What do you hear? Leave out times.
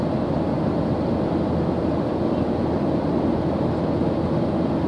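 Jet airliner cabin noise in cruise: an even, deep rush of engines and airflow, steady with no changes.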